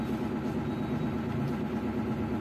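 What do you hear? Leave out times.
A steady motor hum with several constant tones that does not change.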